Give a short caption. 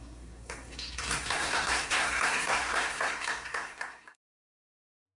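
A band's sustained closing chord, with a low bass note under it, dies away.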